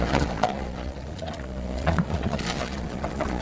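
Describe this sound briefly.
Kubota SVL95 compact track loader's diesel engine running steadily under load, with several sharp clanks and knocks from the bucket and material while loading a dump truck.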